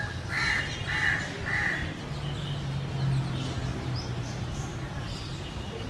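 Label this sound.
crow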